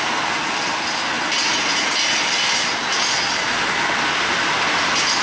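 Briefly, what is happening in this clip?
Small sugar-cane railway locomotive moving slowly along overgrown track: a low engine hum under a steady rattle.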